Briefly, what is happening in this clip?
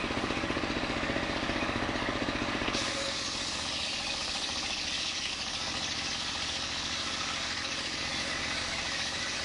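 Engine-driven homemade circular saw bench ripping a coconut log lengthwise: a harsh high hiss of the blade cutting over the engine's steady running.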